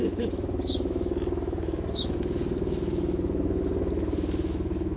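Helicopter flying overhead, a steady pulsing drone, with three short high peeps from Muscovy ducklings about a second apart in the first half.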